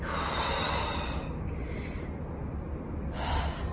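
A woman breathing hard with exertion: one long breath out in the first second or so and a shorter breath near the end.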